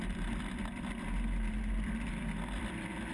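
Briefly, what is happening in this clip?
Off-road vehicle's engine running hard while driving, its pitch rising and falling with the throttle, under heavy wind rumble on the microphone.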